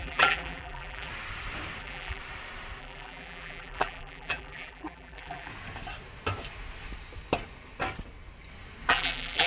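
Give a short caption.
Stir-frying in an aluminium wok: a metal spatula scrapes and knocks against the pan over food sizzling.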